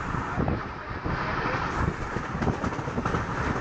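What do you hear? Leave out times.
Passenger train running at speed, heard from inside the coach by the window: a steady rush of wheel and wind noise with frequent knocks from the wheels on the track.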